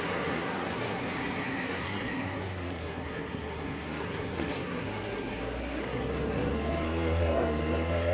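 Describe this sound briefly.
Car engine running at the kerb with street noise and voices.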